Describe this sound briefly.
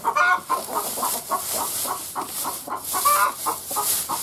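Chickens clucking in many short, repeated calls.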